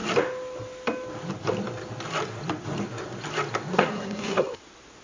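Electric sewing machine sewing a long basting stitch: its motor hums with a steady tone under repeated needle-stroke clicks, and it stops suddenly near the end.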